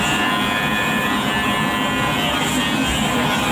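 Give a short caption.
Electric hair clippers running with a steady buzz while trimming short hair at the side of the head.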